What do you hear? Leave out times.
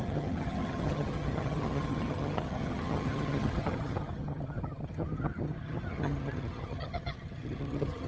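Engine of the towing vehicle running steadily under load while it pulls a sled across the snow.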